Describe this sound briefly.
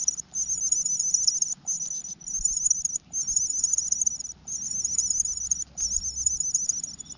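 Cuckoo chick begging for food.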